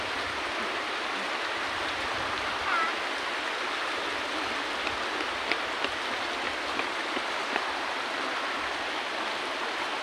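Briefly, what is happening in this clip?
Steady rushing of flowing water from a stream.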